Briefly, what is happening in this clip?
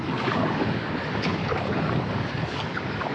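Choppy seawater lapping and splashing against an inflatable kayak as it drifts in on the surf, with a steady rumble of wind on the microphone.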